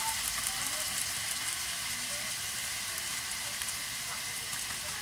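Cubes of beef heart frying in their own rendering fat in a wok: a steady sizzle with light crackling.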